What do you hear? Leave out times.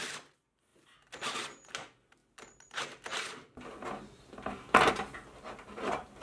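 Cordless drill with a step bit cutting holes through a thin folded sheet-metal cabinet panel, in short irregular bursts with brief pauses between.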